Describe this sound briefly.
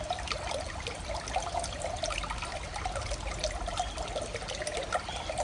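Shallow stream trickling and babbling over rocks: a faint, steady water sound.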